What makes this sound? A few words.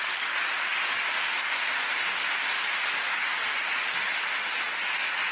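applause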